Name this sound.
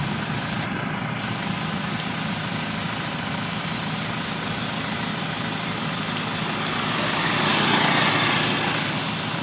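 vehicle engine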